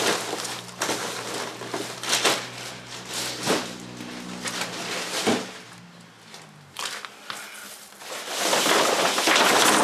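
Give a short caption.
Garage junk and boxes being broken down and crushed by hand for trash bags.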